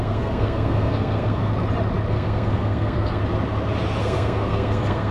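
Van engine running under load as it tries to pull a boat trailer up the ramp, its drive tires spinning and losing traction.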